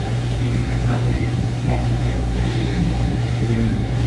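Restaurant room noise: a steady low hum of ventilation or air-conditioning fans, with faint voices in the background.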